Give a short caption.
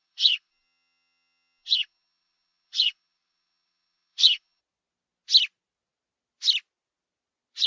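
House sparrow chirping.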